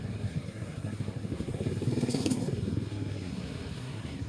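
A motor vehicle's engine running, growing to its loudest about two seconds in and then fading away, as when a vehicle passes. A brief hiss about two and a half seconds in.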